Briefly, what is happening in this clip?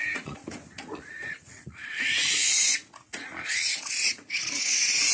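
Newborn piglet squealing repeatedly while held tight by the legs, a distress reaction to being restrained.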